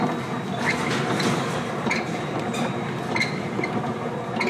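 Steady rushing noise of wind and sea around a container ship pitching through heavy storm waves, with about five sharp clinks and knocks spread through it, the loudest about three and a half seconds in.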